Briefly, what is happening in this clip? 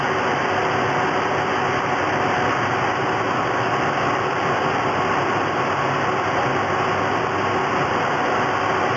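Steady machine noise from an automatic stud-welding installation.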